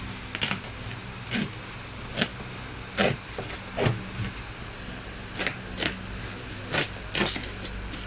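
Plastic parcel wrapping being torn and cut open: cling film, a plastic mailer and bubble wrap crinkling and crackling in about a dozen short, irregular rustles.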